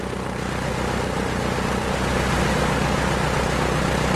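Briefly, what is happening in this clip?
Lycoming O-320 D3G, a 160 hp four-cylinder aircraft engine, running steadily in a Van's RV-7A on a ground run-up, with its propeller turning. The engine has about 900 hours on it.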